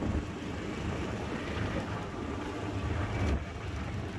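Small open utility vehicle driving along a gravel road: its engine runs steadily and the tyres roll over gravel, with wind rumbling on the microphone.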